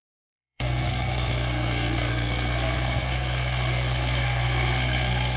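Dead silence for the first second, then the steady drone of a Kubota MU4501 tractor's four-cylinder diesel engine running at an even speed.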